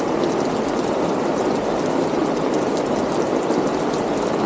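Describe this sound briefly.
Steady rain: an even rushing hiss with a fine patter of drops.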